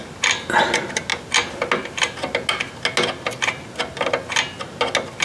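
Rear drum brake self-adjuster on a 2000 Honda Odyssey clicking as it is worked with a screwdriver: sharp metallic ticks, irregular, about two to four a second.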